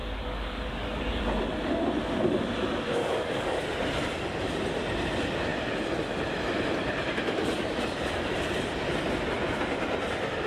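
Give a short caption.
Freight train hauled by an electric locomotive approaching and passing close by.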